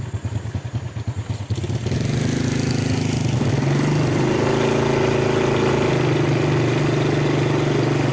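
A small engine putters unevenly at low speed. About one and a half seconds in it opens up and then runs steadily at higher revs, its pitch climbing slightly.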